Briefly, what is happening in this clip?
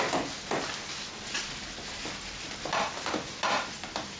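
A whiteboard being wiped clean by hand: about eight short, brushing swipes, spaced unevenly.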